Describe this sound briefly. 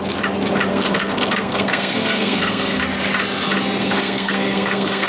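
Steel blade being ground on a motor-driven grinding wheel: a steady hiss and rasp of metal against the abrasive stone over a steady hum from the machine.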